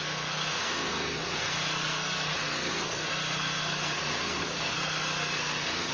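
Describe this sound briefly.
Generac 4000EXL portable generator's 7.8 hp single-cylinder engine running steadily.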